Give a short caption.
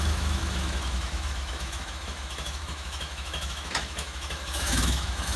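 1929 Ford Model A's four-cylinder flathead engine running at idle with some louder swells.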